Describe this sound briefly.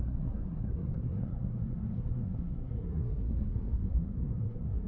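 Volvo FH540 truck's six-cylinder diesel running steadily under way, a constant low drone of engine and road noise, with a few short hisses scattered through it.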